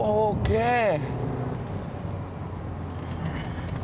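Steady road and engine noise inside the cabin of a Range Rover Evoque on the move. In the first second there are two short vocal sounds that rise and fall in pitch, hum-like, from a person in the car.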